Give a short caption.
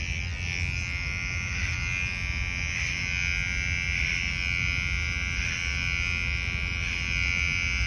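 Electric hair clipper running with a steady buzz.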